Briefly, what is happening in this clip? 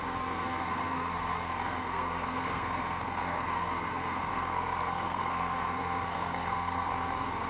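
Single-engine light aircraft's piston engine and propeller running steadily in flight, a constant drone heard inside the cockpit.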